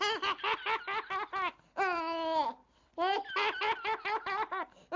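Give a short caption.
Baby laughing hard in repeated fits, some drawn out on one falling note and some in quick runs of ha-ha pulses, with short gasps between. It is a laugh that could pass for a grandfather's.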